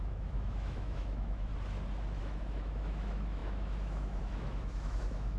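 Small tour boat's motor running steadily with a low hum, over water splashing past the hull and wind buffeting the microphone.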